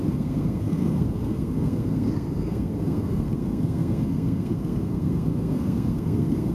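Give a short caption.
Steady low rumble of engine and airflow noise inside the cabin of a Southwest Airlines Boeing 737 on descent, heard from a window seat over the wing.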